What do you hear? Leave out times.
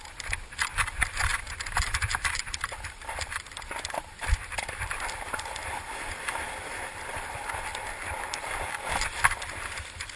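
Mountain bike ridden over a rough trail of snow, leaves and roots: continuous clatter and rattle from the bike, with tyre noise.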